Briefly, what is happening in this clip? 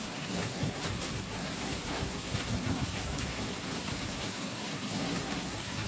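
Steady rain pattering on a corrugated tin roof.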